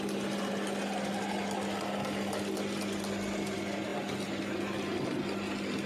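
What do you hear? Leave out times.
N gauge Graham Farish model diesel locomotives running with freight wagons: a steady whir of small electric motors and wheels on track.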